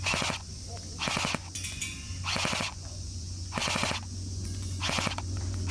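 Tokyo Marui M9A1 electric airsoft pistol firing short full-auto bursts of four or five rapid shots each, about one burst a second. Faint metallic ringing follows some bursts.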